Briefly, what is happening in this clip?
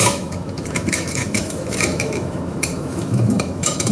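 Telescope mount's plastic housing and small metal parts being handled and worked with a screwdriver.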